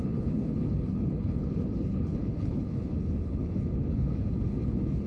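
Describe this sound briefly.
Jet airliner engines at takeoff power, heard inside the cabin over the wing during the takeoff roll and climb-out.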